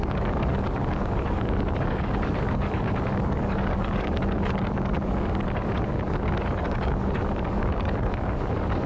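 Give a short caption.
Rigid inflatable speedboat running at speed: a steady engine drone holding one constant tone, under wind buffeting the microphone and rushing water from the hull and wake.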